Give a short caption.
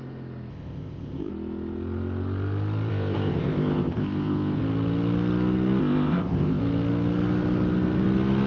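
2021 Yamaha MT-07's parallel-twin engine through its stock exhaust, heard from the rider's seat.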